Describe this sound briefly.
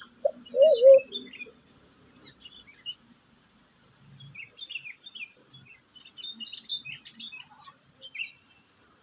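A pigeon cooing, short low two-part coos repeated about half a dozen times at irregular intervals, over a steady high drone of insects.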